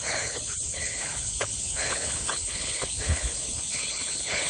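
Steady high insect drone with a few soft footsteps of a runner walking on asphalt.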